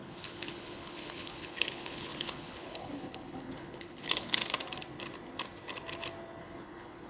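Instant drink powder poured from paper-foil Nutrisari sachets into a glass bowl: soft rustling and pattering of powder and packets, with a short burst of crinkling from the sachets about four and a half seconds in, the loudest part.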